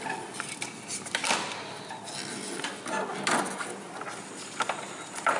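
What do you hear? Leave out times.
Small clicks and clatters as gloved hands unplug the fan's plastic wiring connectors and move the cables on a Baxi 600/800 combi boiler. There are about seven separate clicks.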